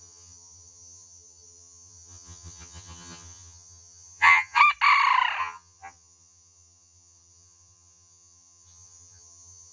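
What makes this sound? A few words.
rooster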